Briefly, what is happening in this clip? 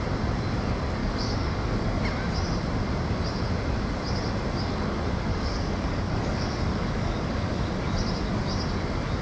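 Outdoor ambience: a steady low rumble.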